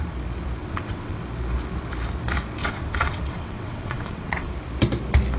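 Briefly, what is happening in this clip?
Scattered small clicks and taps of a screwdriver and fingers handling the plastic body of a Yashica T4 compact film camera during disassembly. The clicks are irregular.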